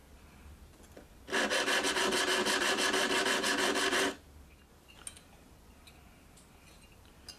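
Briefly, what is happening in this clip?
Rapid hand strokes on a small mild-steel ring held against a wooden bench pin.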